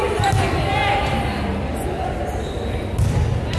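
A volleyball being hit twice, a light hit about half a second in and a sharp, loud smack about three seconds in, ringing briefly in the gymnasium.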